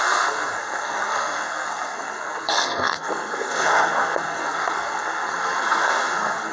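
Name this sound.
water lapping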